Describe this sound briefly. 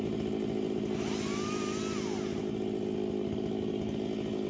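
Stihl MS 660 two-stroke chainsaw idling steadily.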